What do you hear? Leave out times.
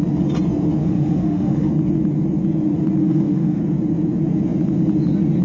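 Steady engine and propeller drone of a small propeller aircraft, heard inside the cabin as it rolls along the runway after landing.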